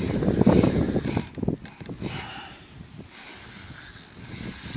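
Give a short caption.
Spinning reel being cranked to wind in line with a foul-hooked fish on, its gears and line roller giving a rapid ticking whir.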